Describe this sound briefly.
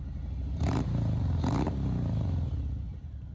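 2018 Harley-Davidson Fat Bob's Milwaukee-Eight 114 V-twin idling steadily through Rinehart Racing slip-on mufflers.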